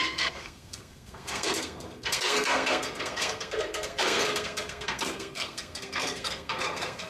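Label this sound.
hand tool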